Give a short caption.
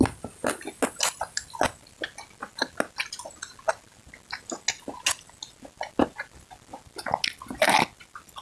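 Eating corn on the cob: kernels bitten off and chewed with irregular sharp crunches.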